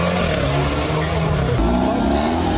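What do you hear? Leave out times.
Car engine revving hard, its pitch climbing and falling repeatedly.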